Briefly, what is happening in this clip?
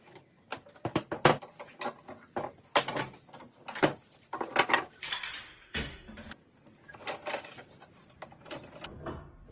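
Irregular metallic clicks, knocks and clatter as steel sash clamps and quick-release bar clamps are loosened and taken off glued-up hardwood panels, with wooden knocks as the panels are lifted off and stacked.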